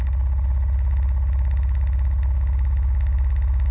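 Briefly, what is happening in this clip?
Honda Rancher ATV's single-cylinder four-stroke engine running as the quad rides a rough dirt trail, with a heavy low rumble throughout.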